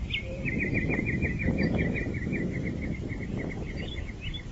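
A bird calling a fast run of short, high chirps, about six a second, which become more spaced and varied near the end, over faint outdoor background noise.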